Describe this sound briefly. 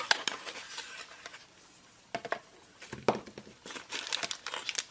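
Cardboard box inserts and plastic-bagged accessories being handled: irregular rustling and crinkling with light knocks and scrapes.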